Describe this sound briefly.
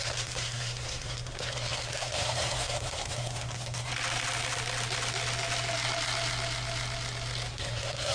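Clear plastic drink bottle handled close to a microphone.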